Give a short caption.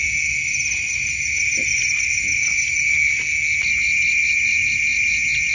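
Night chorus of crickets and other insects: several steady high-pitched trills layered together.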